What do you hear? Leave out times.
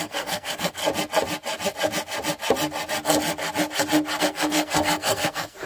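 Hand saw cutting through green bamboo poles in quick, steady back-and-forth strokes.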